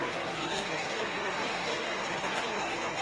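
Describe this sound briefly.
Electric motor and propeller of a Multiplex EasyStar model plane running steadily, heard from the onboard camera over loud rushing air.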